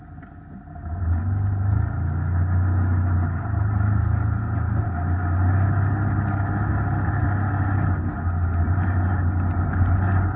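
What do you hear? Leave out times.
Off-road vehicle's engine driving along a dirt trail.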